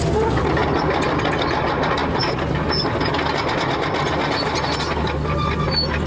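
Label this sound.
excavator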